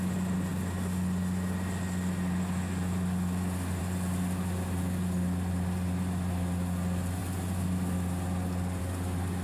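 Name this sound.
combine harvester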